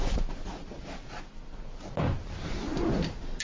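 Handling noise as a PVC-tube LED light baton is picked up and moved: scattered rustles and light knocks, with one sharp knock about two-thirds of the way through.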